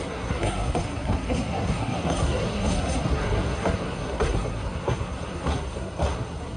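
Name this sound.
steam locomotive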